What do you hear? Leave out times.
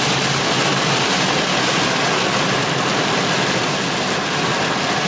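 Heavy rain drumming steadily on a car's roof and windscreen, heard from inside the car.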